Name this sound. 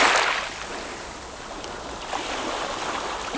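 water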